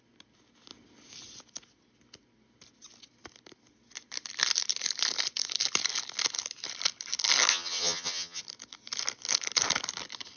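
A 2018 Topps Gallery baseball card pack's foil-lined wrapper being torn open and crinkled by hand, a loud crackling tear starting about four and a half seconds in and lasting about six seconds, after light handling clicks.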